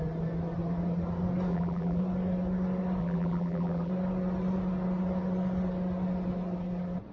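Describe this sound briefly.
Pickup truck running with a steady engine hum that climbs slightly in pitch, as if pulling away.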